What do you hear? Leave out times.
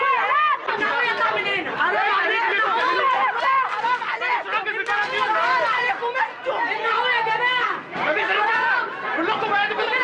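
A crowd of demonstrators shouting and talking over one another, several loud, high-pitched voices at once with no pause.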